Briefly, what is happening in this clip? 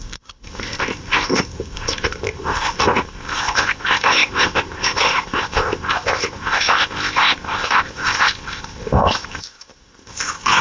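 A person chewing food in a quick run of sharp mouth clicks.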